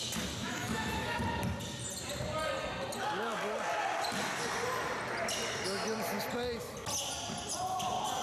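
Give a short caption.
A basketball bouncing on a gym floor during play, with scattered voices of players and onlookers ringing in the large hall.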